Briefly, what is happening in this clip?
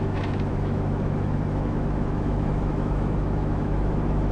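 Car engine and road noise heard from inside the cabin while driving: a steady low hum.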